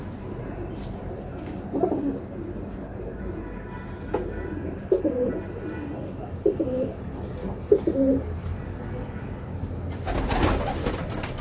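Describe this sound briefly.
Domestic high-flying pigeons cooing.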